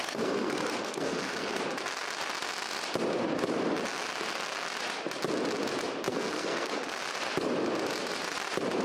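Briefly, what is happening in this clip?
Professional fireworks display: a continuous barrage of aerial shell bursts and crackling stars.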